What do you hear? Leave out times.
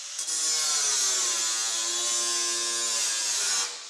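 Angle grinder with a cutting disc cutting through sheet metal in three passes, its whine dipping and recovering in pitch as the disc bites.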